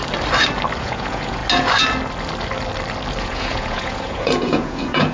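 Metal spoon stirring chicken pieces in a cast iron pot, scraping and clinking against the pot a few times, then a glass lid set down on the pot with sharp clanks near the end. A steady low hiss runs underneath.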